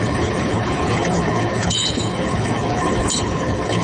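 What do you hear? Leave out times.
Hydraulic copper-chip briquetting press running, a steady machine hum with several steady tones.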